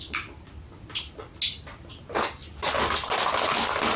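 Crinkling and crackling plastic as a packet of seasoned laver (gim) is torn open, loudest over the last second and a half. Before that, a few light clicks of a spoon against a bowl.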